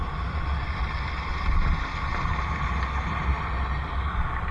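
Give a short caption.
Wind rumbling steadily on a helmet-mounted microphone while cycling.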